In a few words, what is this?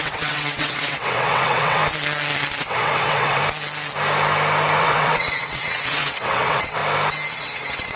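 bench grinder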